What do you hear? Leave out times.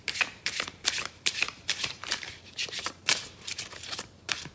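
Tarot cards being shuffled by hand.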